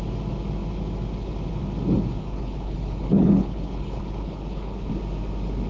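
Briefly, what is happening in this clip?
Pickup truck engine idling steadily, with a few sharp knocks and short thuds over it.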